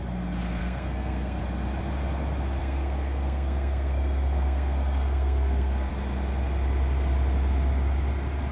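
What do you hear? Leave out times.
Diesel engine of a Luna AT 80/41 all-terrain crane running steadily while the hydraulic boom is worked.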